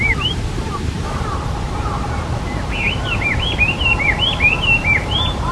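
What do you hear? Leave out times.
Chinese hwamei singing.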